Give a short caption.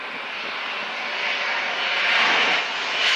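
Twin-engine jet airliners passing low overhead on landing approach. The first jet's engines go over with a high whine that falls in pitch and are loudest just as it passes. After a sudden cut, an Air France Boeing 777 with its gear down builds in loudness as it comes overhead.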